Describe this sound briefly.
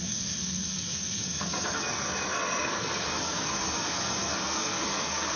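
Newly built Mercedes-Benz truck diesel engine running on a factory test bench for its first start: a steady hiss over a low hum.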